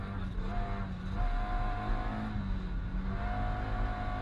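Rally car engine heard from inside the cabin, pulling hard along a wet tarmac stage, its note rising and falling a little. A high steady whine comes and goes three times over it.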